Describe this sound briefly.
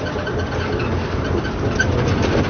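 TEM2 diesel shunting locomotive running along the track, heard from the cab: a steady diesel engine rumble under the noise of the wheels on the rails, with scattered sharp clicks as the wheels cross rail joints.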